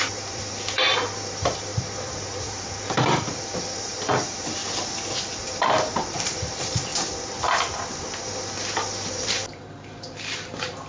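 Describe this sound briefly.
Kitchen handling sounds.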